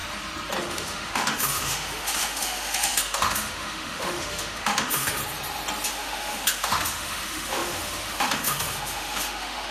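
Automatic bucket wire handle making machine running: repeated sharp metallic clacks, about one or two a second, as it forms wire bucket handles, over a steady low hum.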